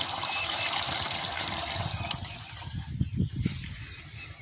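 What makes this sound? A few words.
pouring liquid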